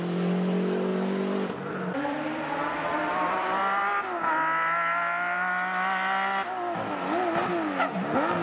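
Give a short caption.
Historic rally cars, a Lancia Delta and Porsche 911s, driven hard through hairpins. Their engines rev up through the gears, the pitch climbing and dropping back at each shift, again and again as one car follows another.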